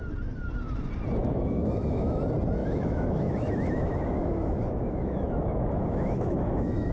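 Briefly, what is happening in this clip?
Stark Varg electric motocross bike being ridden hard on a dirt track. Heavy wind buffeting on the microphone is the loudest sound, with the electric motor's thin whine over it, rising and falling in pitch as the throttle is worked.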